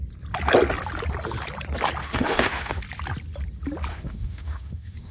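Splashing and sloshing of a hand groping in shallow muddy water among grass, loudest in the first three seconds, then softer crackling and rustling of wet grass stems.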